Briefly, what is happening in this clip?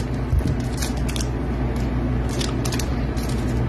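Foil trading-card pack wrapper crinkling in the hands as it is torn open, in short, scattered crackles.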